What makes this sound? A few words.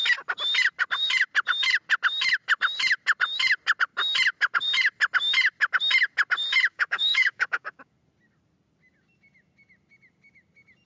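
grey francolin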